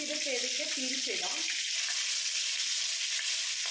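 Masala-coated sardines shallow-frying in hot oil in an iron pan, a steady sizzle, as a wooden spatula moves and turns them in the pan.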